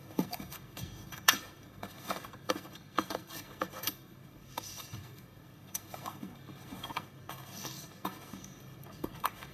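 Cardboard box and packaging being handled: irregular scraping and rubbing with scattered light knocks and clicks as a toy car is lifted out. The sharpest knock comes about a second in.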